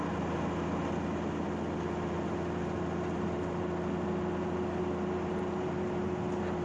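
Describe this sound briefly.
Truck's diesel engine running steadily under way, heard inside the cab, with a thin whine above the low engine hum.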